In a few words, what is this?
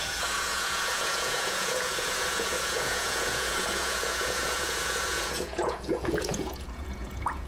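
running water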